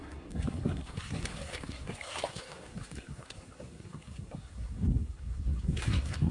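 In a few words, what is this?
wind and water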